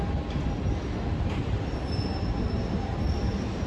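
Heritage passenger carriages rolling past along a station platform: a steady low rumble of wheels on rail, with a thin high wheel squeal coming in about halfway through.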